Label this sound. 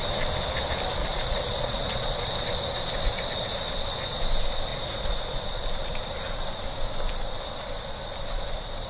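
cricket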